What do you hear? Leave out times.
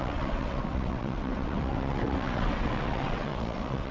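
Steady low rumble of a moving vehicle with wind noise on the microphone.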